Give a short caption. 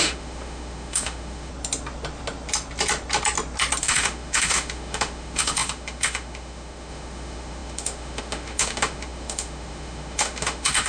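Computer keyboard keys tapped in short clusters of a few keystrokes with pauses between, like hotkeys pressed while working in 3D modelling software. A steady low fan hum runs underneath.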